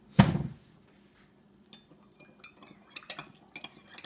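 Dishes and cutlery clinking at a kitchen counter: a run of light, irregular clicks and clinks from about two seconds in, after one loud thump just under half a second in.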